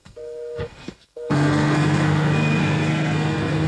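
A telephone line tone beeps twice, half a second each, while the call is being forwarded. About one and a half seconds in, it cuts to the loud, steady engine and road noise of a big truck on the move.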